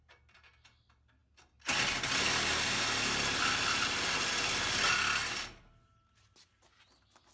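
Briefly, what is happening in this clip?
DeWalt cordless reciprocating saw cutting into a galvanized steel square-tube trailer tongue.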